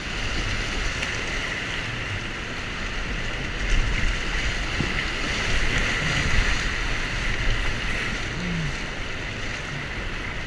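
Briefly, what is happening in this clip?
Steady rush of whitewater in a river rapid heard from a kayak.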